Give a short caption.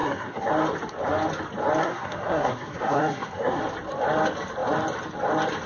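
Whirlpool Xpert System Smart Load top-load washing machine agitating a load in water: the agitator turns back and forth and churns the clothes, making an even rhythm of sloshing, swishing strokes.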